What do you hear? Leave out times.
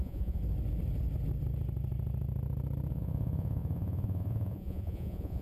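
Harley-Davidson touring motorcycle's V-twin engine running with a low, steady rumble while riding. Its pitch shifts a few times.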